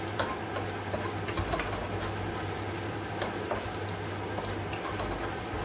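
Chopped onion sizzling in hot oil in a wok, stirred with a wooden spatula that knocks and scrapes against the pan every so often, with a steady low hum underneath. This is the aromatics frying until fragrant.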